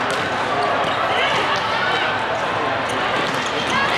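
Indoor volleyball rally: a few sharp ball hits and players moving on the sport court, under overlapping shouts and chatter from players and spectators echoing in a large hall.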